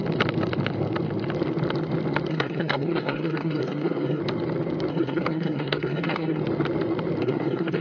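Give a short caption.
Steady rush of wind and road noise on the microphone of a camera riding on a moving bicycle. Frequent short clicks and knocks run through it.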